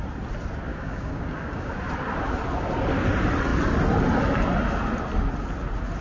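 A vehicle passing on the street, its noise rising to a peak about four seconds in and then fading, over steady background traffic.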